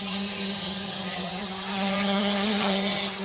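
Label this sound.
motorcycle engine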